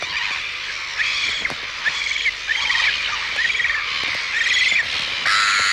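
A breeding colony of black-billed gulls calling, many short repeated calls overlapping, becoming suddenly louder and denser about five seconds in.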